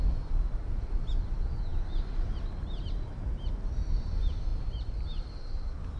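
Wind buffeting the microphone, with birds chirping all through: short high chirps, several at a time, and a thin held whistle a little past halfway.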